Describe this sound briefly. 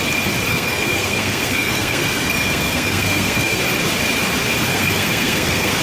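Wind rumbling steadily through rainforest canopy, a continuous rush of leaves and branches, with a thin steady high-pitched tone running over it.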